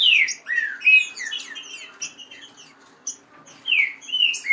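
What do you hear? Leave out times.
Caged green-winged saltators (trinca-ferro) singing fast songs.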